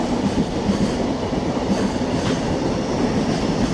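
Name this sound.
freight train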